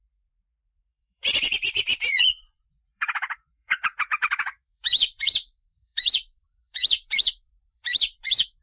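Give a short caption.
Female greater green leafbird (cucak hijau) calling: quick clusters of short, sharp chirps and squawks with brief pauses between them.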